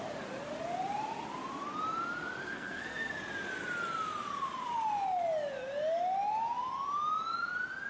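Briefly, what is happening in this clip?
Vehicle engine and street noise.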